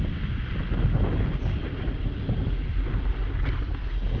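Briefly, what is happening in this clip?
Wind buffeting a bike-mounted GoPro's microphone as the bicycle rolls along, with a steady rumble of tyres on a packed-snow street.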